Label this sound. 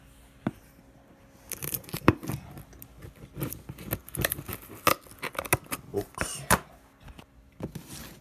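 scissors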